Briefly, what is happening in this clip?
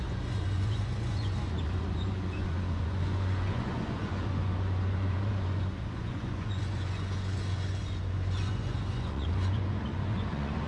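Toyota Land Cruiser FZJ80's inline-six engine running at low revs as the truck crawls slowly over rock, its drone swelling and easing a little with the throttle.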